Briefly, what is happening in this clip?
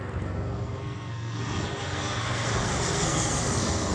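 Jet airliner passing low overhead on approach, a Southwest Boeing 737 with its twin turbofan engines: a steady low rumble.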